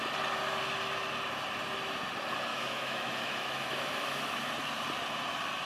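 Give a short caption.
John Deere tractor's diesel engine running steadily while working a rear-mounted snowblower that throws snow.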